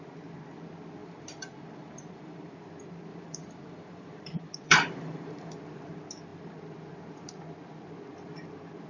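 Gram-flour-battered brinjal (eggplant) slices shallow-frying in hot oil in a wok: a faint sizzle with scattered small crackles, and one louder click about four and a half seconds in.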